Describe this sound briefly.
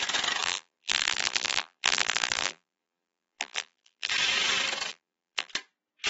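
Mini magnetic balls clicking together.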